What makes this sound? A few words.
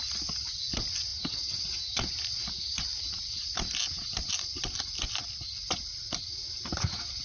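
insects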